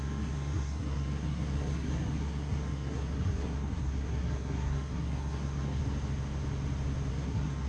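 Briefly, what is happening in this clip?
Piper Pawnee tow plane's piston engine and propeller droning steadily, heard from inside the cockpit with a rush of air noise over it.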